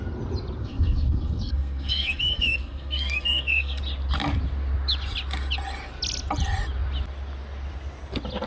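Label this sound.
birds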